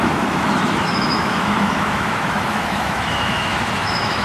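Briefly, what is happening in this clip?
Jet airliner engine noise.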